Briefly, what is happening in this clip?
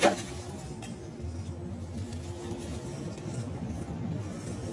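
1/10-scale RC rock crawler with a brushed 550 motor running at low speed, motor and gearbox whirring steadily as it crawls over rock.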